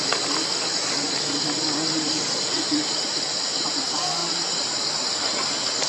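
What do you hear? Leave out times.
Steady, high-pitched chorus of insects droning without a break, with a few faint clicks over it.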